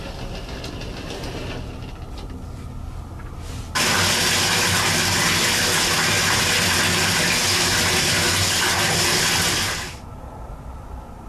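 Bath tap running full, water pouring into a bathtub as it fills: a loud, steady rush that starts suddenly about four seconds in and fades out after about six seconds.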